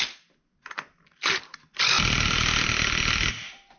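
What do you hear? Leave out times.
Small metal clicks as the clutch boss nut is threaded on by hand.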